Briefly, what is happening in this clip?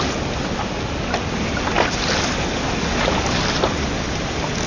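Wind buffeting the microphone over choppy sea, a steady low rumble, with a few short sharp knocks spaced irregularly through it.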